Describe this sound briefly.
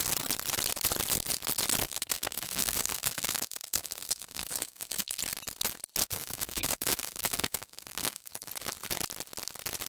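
Continuous rapid clicking and clattering of a plastic CD player casing, screws and screwdrivers being handled as the unit is taken apart.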